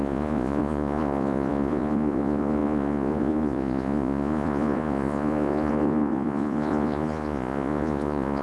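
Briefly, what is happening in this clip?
Airbus A380 four-engine jet airliner flying a display pass: a steady rushing jet noise that grows slowly louder as the aircraft banks and climbs.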